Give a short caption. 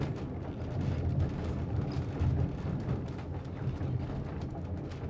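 White Pass & Yukon Route passenger train in motion, heard from inside the coach: a steady low rumble of the running gear on the rails, with frequent small clicks and rattles.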